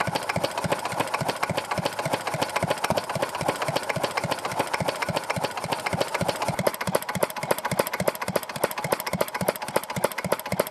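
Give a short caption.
Old single-cylinder Yanmar stationary diesel engine running steadily and unloaded, a regular knocking beat from its firing strokes that holds an even pace throughout.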